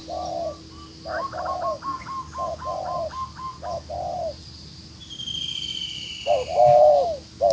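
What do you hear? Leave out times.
Spotted doves cooing.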